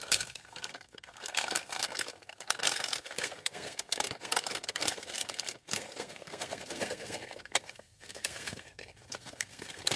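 Foil snack bag crinkling and rustling as it is pulled open and tipped, with small crackles as the curly potato chips are shaken out onto the table.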